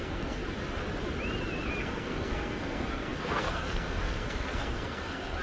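Caspian Sea surf breaking and washing up a sandy beach in a steady rush, with wind rumbling on the microphone. The wash swells about halfway through.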